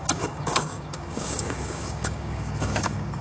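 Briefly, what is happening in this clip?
Corded circular saw running as it trims the edge of a plywood sheet, with several sharp knocks and clicks along the way.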